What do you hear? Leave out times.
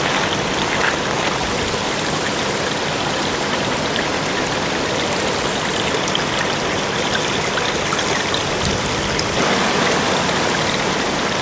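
A steady rushing noise like running water.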